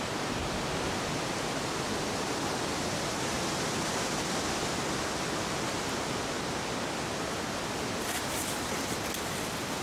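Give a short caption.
Steady rushing hiss of outdoor forest ambience.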